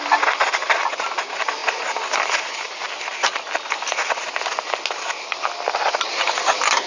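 Plastic fog light inlet cover being worked out of a 7th-gen Honda Civic front bumper by hand: an irregular run of small clicks and crackles as the soft plastic flexes and rubs free of its mounting.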